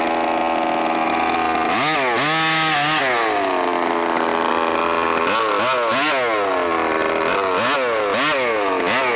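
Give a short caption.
26cc two-stroke gasoline engine of a 1/5-scale Redcat MT RC monster truck, revved up again and again in throttle bursts and dropping back to a lower steady run between them.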